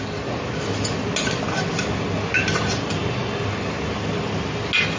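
A perforated steel spoon clinking and scraping against a steel container and a non-stick pan as chopped herbs, onion and paneer are tipped in. There are a handful of scattered clinks, the sharpest near the end.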